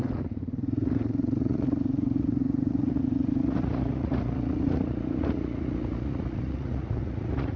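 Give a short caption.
Kawasaki KLR650's single-cylinder four-stroke engine running under way, with a steady tone whose pitch shifts a few times as the throttle changes. Occasional short knocks and clatter are heard over it.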